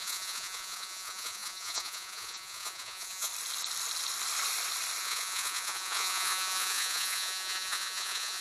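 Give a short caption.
Curry-seasoned fish pieces frying in hot cooking oil in a frying pot.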